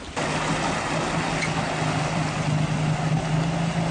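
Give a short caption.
Personal watercraft (jet ski) engine running steadily at low speed as the craft pulls away across the water, a constant low hum over a wash of water and air noise.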